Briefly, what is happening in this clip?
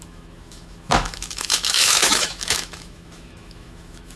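Foil trading-card pack wrappers crinkling as a hand pushes through them.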